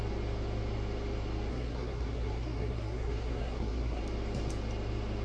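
Steady background machine hum and hiss, with a few faint clicks near the end as small metal spade connectors are handled.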